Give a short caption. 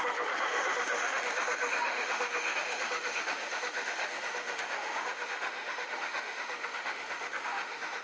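Zimo sound decoder in an OO gauge Hornby model of the A4 locomotive Bittern, playing steam locomotive running sounds through its small speaker, mixed with the model's wheels running on the track.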